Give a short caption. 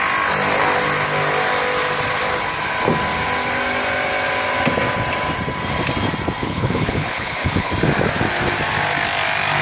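Multi-spindle drilling machine for chair-leg joints running, its spindle motors whining steadily while the bits bore dowel holes into the wooden parts, with a few clicks. The noise eases off briefly a few times between drilling cycles.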